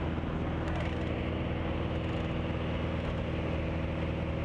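A light aircraft's engine and propeller in flight, making a steady drone.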